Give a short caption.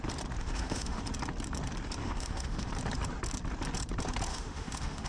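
Mountain bike descending a dirt trail at speed: tyres rolling over dirt, stones and dry leaves, with the bike rattling and knocking over bumps and wind rushing over a chest-mounted action camera.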